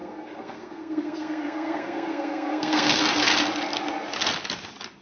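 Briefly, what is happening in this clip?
A sharp knock as a can is set down.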